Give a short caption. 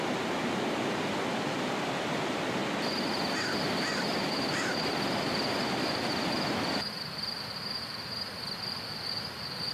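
Pacific surf breaking on a beach: a steady rush of waves.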